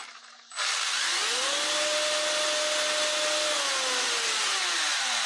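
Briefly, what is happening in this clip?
Brushless inrunner electric motor and gear drive of an RC touring car at full throttle with its wheels spinning free in the air.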